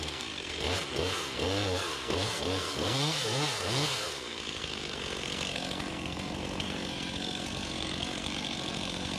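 Chainsaw cutting into a tree trunk during felling, its engine speed surging up and down about twice a second. About halfway through it settles to running at a steady pitch.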